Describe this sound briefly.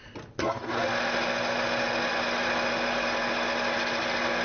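A few light clicks.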